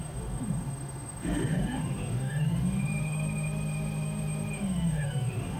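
Stepper motors of a belt-driven CNC gantry whining as the thread-laying head moves. A short move near the start rises and falls in pitch. From just under one and a half seconds in, with a click, a longer move climbs in pitch, holds steady for about two seconds, then falls away as the head slows.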